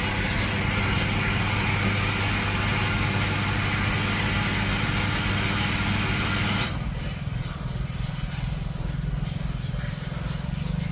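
A machine running steadily with a low, even hum, overlaid by a loud hiss that cuts off suddenly about six and a half seconds in, leaving the hum alone.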